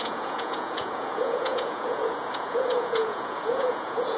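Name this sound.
birds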